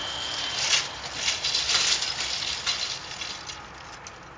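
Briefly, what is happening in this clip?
Level-crossing barrier arms rising.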